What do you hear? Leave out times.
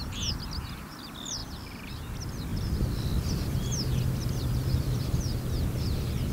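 Small birds chirping and twittering over a low rumble.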